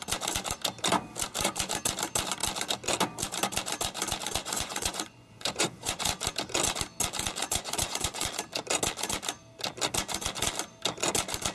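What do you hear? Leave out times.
Manual typewriter typing.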